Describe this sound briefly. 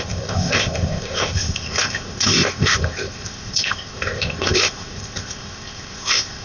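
Someone eating with their hands.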